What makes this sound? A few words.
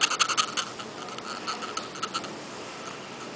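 scraping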